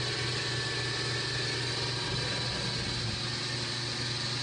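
Fadal VMC2016L CNC vertical machining center running, a steady high whine over a constant low hum.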